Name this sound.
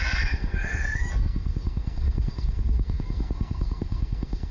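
rooster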